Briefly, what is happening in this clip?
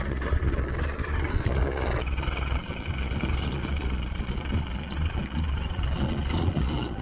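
Powertrac Euro 50 tractor's three-cylinder diesel engine running steadily under load as it pulls a rotary tiller through dry field stubble.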